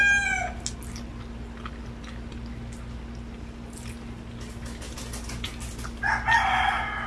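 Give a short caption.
A rooster crowing.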